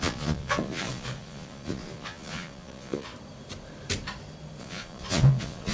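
Kitchen knife cutting into a firm-skinned gourd on a plastic cutting board: scattered small clicks and crunches as the blade goes through the rind, the loudest near the end.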